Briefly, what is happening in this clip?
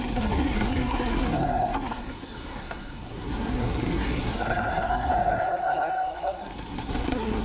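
Ibis Ripmo AF mountain bike rolling fast down a dirt singletrack, its tyres and frame giving a continuous rattling rumble.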